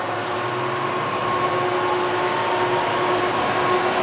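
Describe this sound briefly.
Fans of a laser-cutter fume-extraction setup running during an acrylic cut: a steady rush of air with a hum of several tones.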